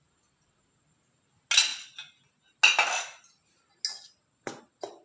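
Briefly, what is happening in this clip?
Metal spoon scraping and clinking in a stainless steel bowl of dry powdered sugar.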